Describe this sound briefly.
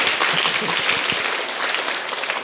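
Audience applauding, many hands clapping at once.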